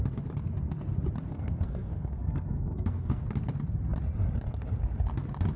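Fireworks display going off: a continuous low rumble of bursts with many sharp pops and crackles.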